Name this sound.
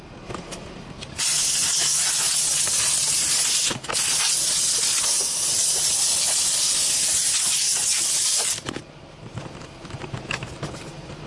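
steam cleaner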